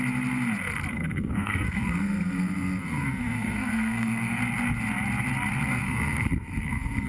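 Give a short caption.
Tricopter's electric motors and propellers whining, heard close from the camera on the craft.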